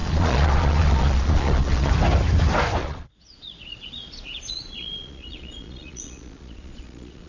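Helicopter flying, a loud steady rotor and engine noise that cuts off suddenly about three seconds in. Then a quiet outdoor background with small birds chirping and tweeting.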